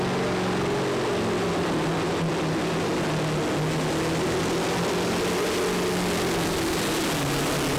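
Scania super sport pulling truck's diesel engine running flat out under full load as it drags a pulling sled, loud and steady at high revs, its pitch beginning to drop near the end.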